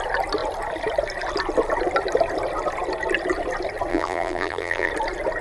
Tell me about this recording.
The WaterShed - an ecologically designed, experimental station for climate-focused residencies and Cape Farewell's HQ in Dorset.